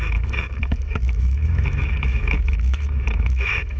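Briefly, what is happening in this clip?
ATV engine running under load while the quad is ridden over muddy, rough ground.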